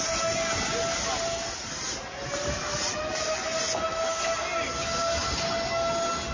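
Kiddie flying-elephant ride running, its drive giving a steady mechanical whine that rises slightly in pitch early on and then holds, over a constant hiss of background noise.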